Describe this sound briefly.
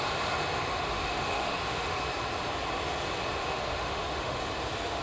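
Jet airliner engines running steadily at low power, a constant rushing noise with a faint steady high whine.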